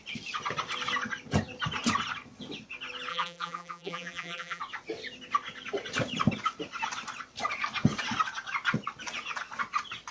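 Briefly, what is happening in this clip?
Flock of young broiler chickens cheeping and clucking steadily while they feed, with scattered short sharp clicks of beaks pecking.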